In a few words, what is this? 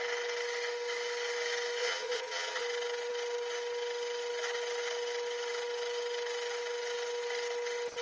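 lathe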